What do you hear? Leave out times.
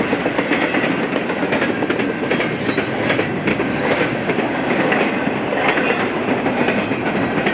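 Double-stack intermodal container cars rolling past: a steady rumble of steel wheels on rail with a continuous clickety-clack of wheels over the rail joints.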